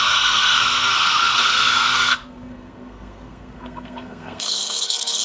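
Whipped cream dispenser hissing as pressurised gas sprays out of its nozzle: one long hiss that cuts off about two and a half seconds in, and a second one starting near the end.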